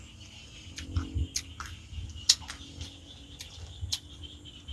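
Mouth sounds of someone eating a sour myrobalan fruit dipped in fermented-fish chili paste: scattered, irregular sharp clicks of chewing and lip-smacking, over a faint steady high hum.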